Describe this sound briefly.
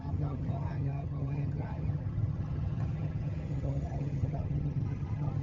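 People talking in the background.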